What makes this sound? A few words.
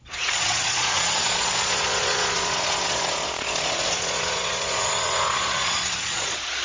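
rotary hammer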